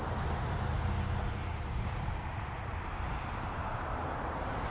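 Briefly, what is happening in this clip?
Wind buffeting the microphone of a bike-mounted action camera while riding, with a steady hiss of road and traffic noise that swells and eases.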